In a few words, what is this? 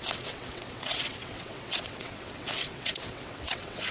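slime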